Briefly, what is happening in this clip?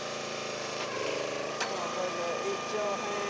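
Small gas engine running steadily on a log splitter as wood is split into wedges.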